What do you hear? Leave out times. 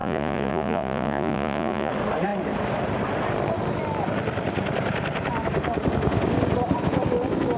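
Bell AH-1S Cobra helicopter flying a display overhead.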